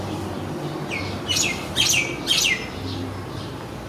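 A small bird chirping: four quick, high chirps, each sliding down in pitch, between about one and three seconds in, the loudest about two seconds in.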